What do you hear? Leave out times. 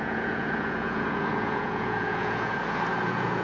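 Western Star semi truck's diesel engine and tyres as it comes up pulling a loaded grain trailer, passes close by and pulls away. The sound is loud and steady.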